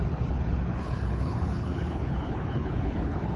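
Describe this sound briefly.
City transit buses running past, with a steady low engine rumble throughout.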